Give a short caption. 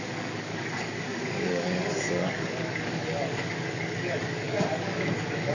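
An engine idling with a steady hum, with people talking in the background a few times.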